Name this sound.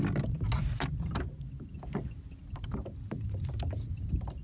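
fishing rod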